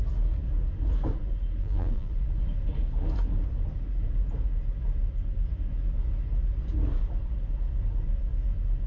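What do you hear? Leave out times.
A moving passenger train running: a steady, loud low rumble with scattered knocks and rattles.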